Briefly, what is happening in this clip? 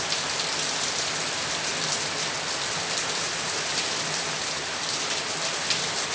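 Steady rain falling, a continuous hiss with many individual drops tapping on surfaces.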